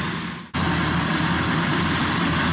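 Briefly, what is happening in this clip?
Kubota DC-105X rice combine harvester's diesel engine and machinery running steadily while harvesting.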